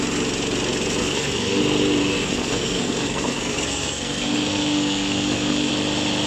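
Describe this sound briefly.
Petrol engine of a remote-controlled tracked slope mower running steadily, its pitch shifting a few times.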